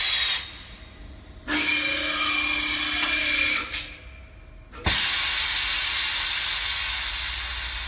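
Catalytic converter and muffler spinning machine working through its cycle. A hiss stops about half a second in, then a motor whine with gliding tones runs for about two seconds as the tool carriage moves up toward the tube in the chuck. About five seconds in there is a sharp click, followed by a steady hiss that slowly fades.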